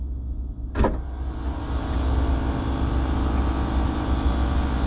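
A car's rear liftgate unlatching with one sharp click about a second in, then swinging up by hand, letting in steady outdoor noise with a low rumble.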